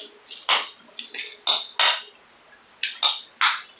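A metal spoon clinking and scraping against a bowl as rice is mixed in it: about six sharp, lightly ringing clicks at uneven intervals.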